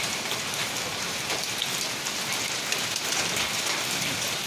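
Hail falling with rain: a steady dense patter with many small sharp ticks of hailstones striking.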